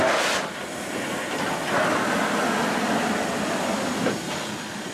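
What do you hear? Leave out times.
Ivatt Class 2MT 2-6-0 steam locomotive moving slowly past at close range: a steady hiss and rush of steam with wheels clicking over the rail joints.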